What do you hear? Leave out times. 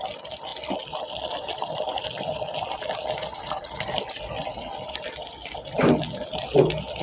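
Chicken kachnar curry simmering in a pot on the fire, a steady sizzling hiss with many small pops and crackles as it cooks down on low heat.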